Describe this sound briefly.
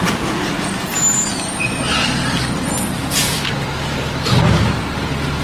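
Automated side-loader garbage truck running its diesel engine while its hydraulic arm empties yard-waste bins, with several sharp bangs of the bins being dumped and set down.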